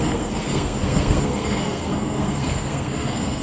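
BMW Z4 idling with a steady low hum, its headlights and fog lights on. Crickets chirp steadily throughout.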